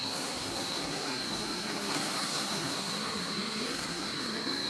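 Steady high-pitched insect trill, typical of a night chorus of crickets, over a steady rushing background noise.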